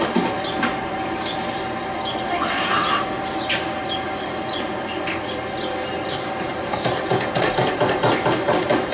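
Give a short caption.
Yorkshire pudding batter beaten by hand in a plastic jug.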